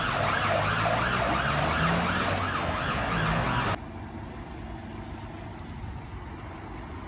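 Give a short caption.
Fire engine siren wailing with one slow fall and rise in pitch.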